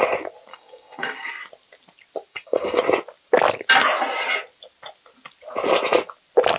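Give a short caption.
Eating sounds: rice soaked in beef-bone ramen broth is slurped from a wooden ladle and chewed, in short spells with quiet gaps between.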